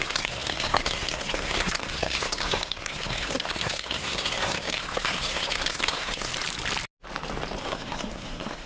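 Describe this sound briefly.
Steady rain falling, a dense even hiss of many drops.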